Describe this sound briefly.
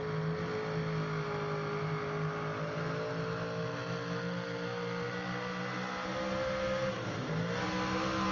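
Mini two-wheel-drive pulling truck's engine held at high revs under load as it drags the pulling sled down the track, its pitch creeping slowly upward.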